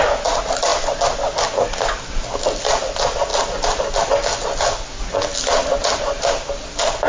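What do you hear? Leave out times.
Kitchen knife chopping green onions on a plastic cutting board: a long run of quick, uneven knife taps, with a few louder strikes here and there.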